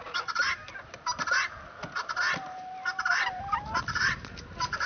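A flock of chickens clucking with repeated short calls, one bird holding a drawn-out note for about a second midway.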